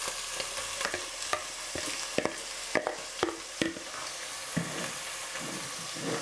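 Omena (small Lake Victoria sardines) sizzling steadily as they fry in a metal pot. A metal spoon clinks and scrapes sharply several times as the fish are spread out evenly, then a few softer scrapes come near the end.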